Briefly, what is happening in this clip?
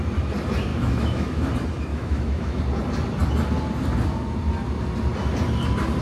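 Freight train rolling past, its wagons' wheels making a steady rumble and roar with scattered clicks over the rail.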